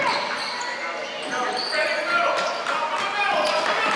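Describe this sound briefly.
Basketball being dribbled and bounced on a hardwood gym floor during a game, with players and spectators shouting.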